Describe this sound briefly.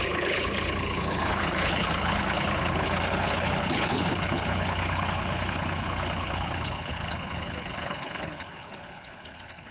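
Diesel tractor engines running.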